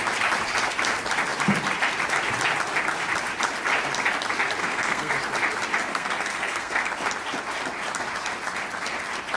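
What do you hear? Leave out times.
A large audience applauding in a long, sustained ovation.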